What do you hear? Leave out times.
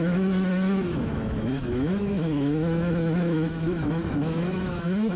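Dirt bike engines revving in rising and falling glides as the bikes ride away up a hill, growing fainter and patchier.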